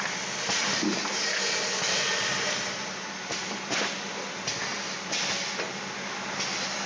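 Automatic tray filling and sealing machine running: a steady hum and hiss with irregular clunks and clicks as its pneumatic stages cycle and sealed trays are pushed along the track.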